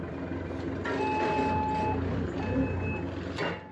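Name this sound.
forklift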